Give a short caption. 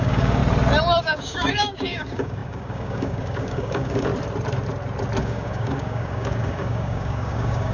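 Golf cart's engine running steadily as the cart drives along a dirt track.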